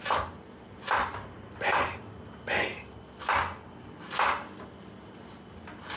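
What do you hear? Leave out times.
A kitchen knife chopping vegetables on a cutting board.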